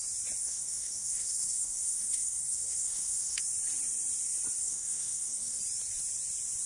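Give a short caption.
Steady high-pitched insect chorus droning without a break, with a few faint crackles from dry leaf litter burning.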